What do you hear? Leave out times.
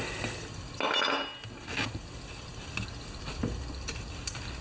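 A cordless drill turning a 12 mm socket in short runs to back out the chainsaw's muffler bolts, among sharp clicks and knocks of metal tools and muffler parts being handled.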